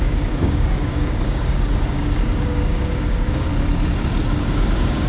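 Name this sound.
dump truck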